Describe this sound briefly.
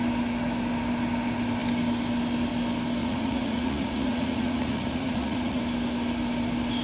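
Husky Altanium Delta 2 hot runner controller mainframe powering up: its cooling fan spins up.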